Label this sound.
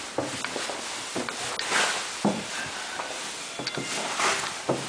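footsteps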